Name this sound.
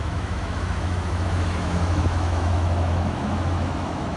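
car engine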